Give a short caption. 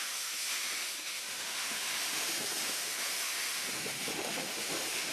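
Skis sliding over groomed snow, a steady hiss mixed with wind on the microphone.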